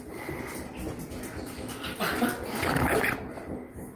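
Small dog barking and growling in a short run of bursts about two seconds in, its way of demanding food.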